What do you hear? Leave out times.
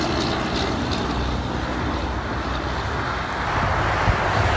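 Heavy interstate traffic passing.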